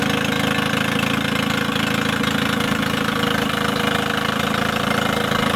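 Honda BF10 four-stroke outboard motor running steadily, warming its oil on a flushing clamp with fresh water through the cooling system.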